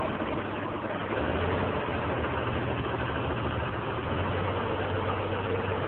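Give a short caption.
Tractor's diesel engine running steadily under load, pulling a single-shank subsoiler through the soil.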